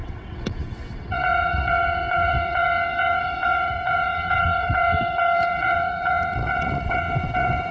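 Japanese railway level-crossing alarm bell ringing, starting about one and a half seconds in: an even, repeated clanging tone, a little over two strikes a second, each strike fading before the next.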